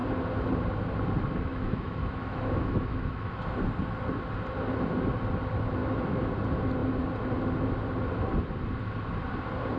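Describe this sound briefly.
A 4x4's engine idling steadily, with wind buffeting the microphone.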